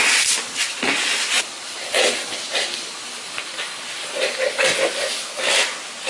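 Cardboard box flaps and a cotton hoodie being handled as a parcel is unpacked: scattered rustles and soft knocks with a light hiss of fabric in between.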